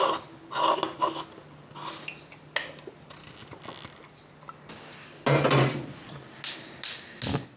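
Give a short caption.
Aluminium moka pot being handled by hand: metal knocks, clinks and scrapes as it is taken apart, filled and screwed together.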